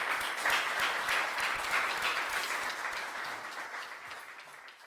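Audience applauding with many hands clapping, loud at first, then thinning and fading away until it cuts off near the end.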